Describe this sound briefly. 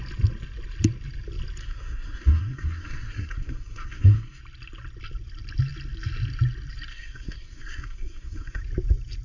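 Seawater sloshing and gurgling, heard muffled from just below the surface, over a steady low rumble. Patches of hissier splashing come and go.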